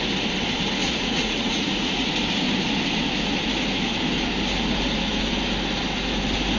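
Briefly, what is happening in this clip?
Steady background hum of a large warehouse store, a constant rushing drone with no distinct events.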